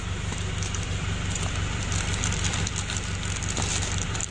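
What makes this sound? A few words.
plastic bag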